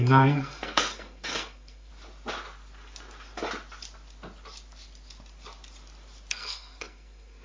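Scattered metallic clicks and clinks of a dial caliper being handled and set against the metal wheel blank held in a lathe chuck.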